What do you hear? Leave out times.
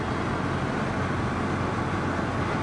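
A car driving on a highway, heard from inside: steady tyre and engine noise.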